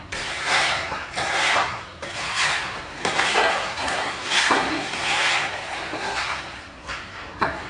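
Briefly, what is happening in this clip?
Irregular knocks, scrapes and rubbing as muddy pots, utensils and debris are handled and sorted by hand in shallow floodwater, with water splashing.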